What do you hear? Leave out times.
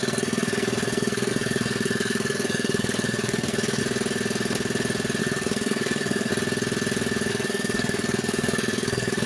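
Small engine running steadily at an even speed, with a steady high whine over it and no change in pitch or level.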